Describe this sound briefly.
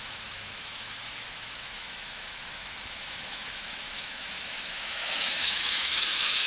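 Heavy rain falling steadily on a wet street and pavement, an even hiss.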